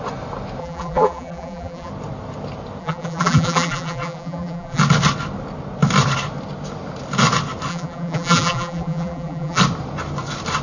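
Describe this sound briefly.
Kitchen knife slicing a Japanese green onion (negi) into rounds on a cutting board, each cut a short crisp crunch through the stalk ending on the board.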